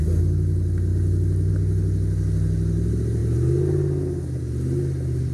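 Range Rover P38's 4.6-litre V8 through a custom exhaust, revving under load as the truck crawls through deep mud ruts. The revs come up sharply at the start, rise further about halfway through, ease off, climb again and dip briefly near the end.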